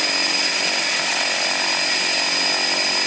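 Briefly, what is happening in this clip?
Beechcraft 99's Pratt & Whitney PT6A turboprop engines running on the ramp: a loud, steady turbine whine with propeller buzz.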